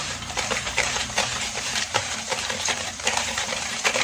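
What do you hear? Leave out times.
Wire balloon whisk beating eggs into creamed margarine and sugar in a stainless steel bowl: a rapid, steady rattle of the wires scraping the metal.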